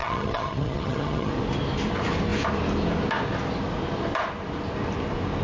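Scattered small sharp clicks and taps as wires are handled and fitted into the terminal block of an electric instant water heater, the loudest about four seconds in, over a steady background rumble with a faint hum.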